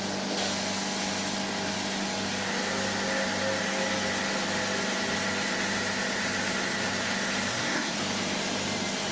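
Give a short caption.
Cinema film projector and its platter system running, with the lamphouse fan.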